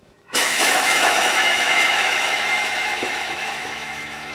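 Thermomix food processor running its blade at speed 7 for a four-second chop of shallot, garlic and toasted sunflower seeds. It starts abruptly about half a second in, runs steadily, and drops off near the end as the timer runs out.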